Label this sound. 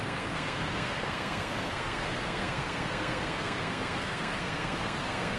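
surf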